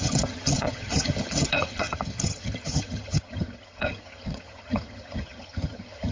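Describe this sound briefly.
Walnut halves crushed with a small cut-glass tumbler in a glass bowl.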